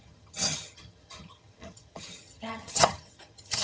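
Kitchen knife chopping onion on a plastic cutting board: a few separate knife strikes at uneven intervals.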